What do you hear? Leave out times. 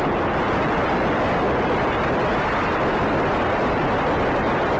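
Wind rushing over the microphone of a camera mounted on a Radian RC glider in flight: a loud, steady, even rush with no pitch to it that does not let up.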